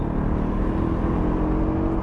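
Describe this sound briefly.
Motorcycle engine running steadily while riding.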